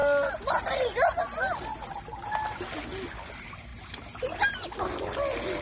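Children squealing and shouting while splashing in a pool: a held high-pitched squeal at the start, quick wavering shrieks after it, and another shrill squeal near the end, with water splashing beneath.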